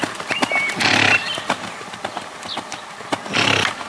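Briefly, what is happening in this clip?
Hoofbeats of a horse cantering on a sand arena, with three short breathy rushes of noise among them.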